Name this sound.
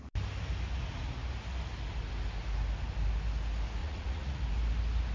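street ambience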